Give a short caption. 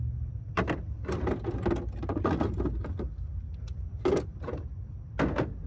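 Scattered metallic clinks and knocks of hand tools and parts being handled during engine-bay work, over a steady low hum.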